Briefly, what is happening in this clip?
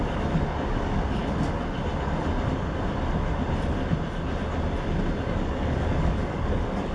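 A train running along the rails, heard from its last car: a steady rumble of wheels on track with faint scattered clicks.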